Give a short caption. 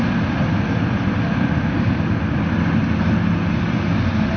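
Hitachi Zaxis 350H excavator's diesel engine running steadily under digging load.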